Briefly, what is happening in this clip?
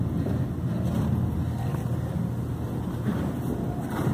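Slow footsteps climbing carpeted stairs.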